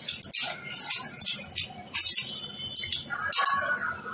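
A lemon squeezed by hand over a bowl of water: a string of short, sharp drips and squishes as the juice falls into the water.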